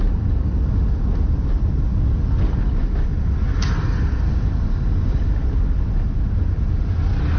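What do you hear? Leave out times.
Steady low rumble of a car driving on a paved road, heard from inside the cabin.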